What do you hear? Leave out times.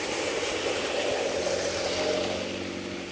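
An engine running over a steady rushing noise.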